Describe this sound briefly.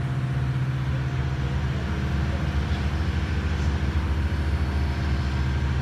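Motorboat engine running steadily under way, a deep drone heard from inside the wheelhouse.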